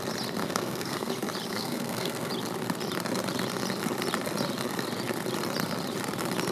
Pilot case on cobblestones, birdsong, Wolfgang Windgassen-way, Pilotenkoffer auf Kopfsteinplaster, Vogelgezwitscher, Wolfgang-Windgassen-Weg, Stuttgart
Stuttgart, Germany, June 2012